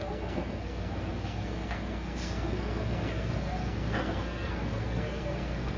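Ambience of an open-air gathering: indistinct voices murmuring over a steady low hum, with a few faint clicks.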